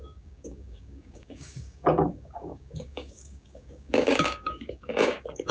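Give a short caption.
Eating noodles: wooden chopsticks clicking and scraping against a ceramic bowl while the last of the yakisoba is gathered up, with chewing.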